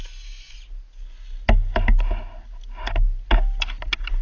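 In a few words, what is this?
airsoft gun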